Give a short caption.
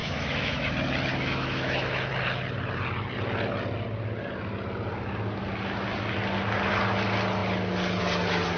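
Vought F4U Corsair's Pratt & Whitney R-2800 radial engine running on the ground with the propeller turning.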